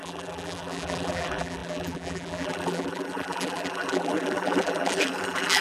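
Open-top Blackpool Boat tram running along street track and passing close by, its wheels rumbling and clattering on the rails, growing steadily louder as it draws alongside.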